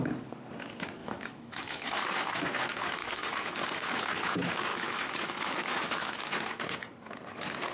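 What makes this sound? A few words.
plastic bag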